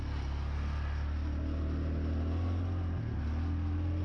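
Four-wheeler (ATV) engine running as it is ridden, with wind buffeting the microphone. The engine note dips briefly about three seconds in, then rises again.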